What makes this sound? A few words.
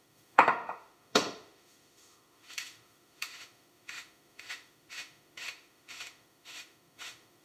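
pepper mill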